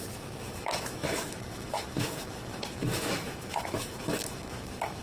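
Martagon lily bulb scales dropped one by one into a small plastic cup, making faint, irregular light clicks, roughly two a second.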